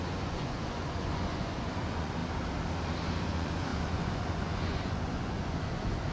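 Steady low rumble and hiss of wind buffeting the microphone.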